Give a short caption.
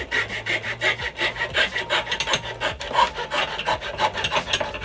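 Coping saw cutting a small piece of wood by hand, in quick, even back-and-forth strokes.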